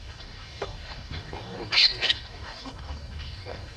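Baby macaque crying: faint short whimpers, then two sharp, high-pitched squeals in quick succession about halfway through.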